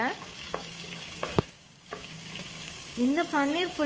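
Sliced onions and a bay leaf sizzling in hot oil in a non-stick pan while a wooden spatula stirs them, its edge squeaking against the pan in rising and falling squeals at the start and again from about three seconds in. A single sharp tap of the spatula comes midway.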